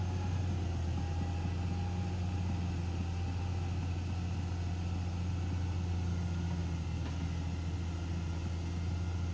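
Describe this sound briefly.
Caterpillar D6R XL crawler bulldozer's diesel engine running steadily as the dozer works the dirt track.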